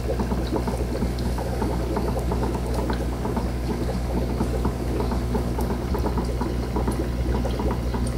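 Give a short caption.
Aquarium filter water steadily trickling and bubbling into the tank, over a low steady hum.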